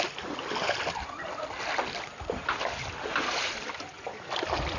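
People wading through shin- to knee-deep floodwater, their legs sloshing and splashing with each step.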